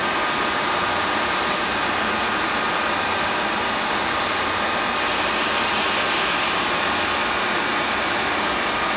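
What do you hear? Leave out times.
Korail 8200-series electric locomotive 8207 standing with its equipment running: a steady whir with several high whining tones.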